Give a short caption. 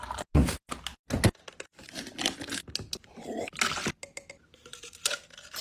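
Thin plastic cup crackling and scraping against a block of ice as the ice is worked free of it: a string of irregular sharp cracks and scrapes, broken by short abrupt silences.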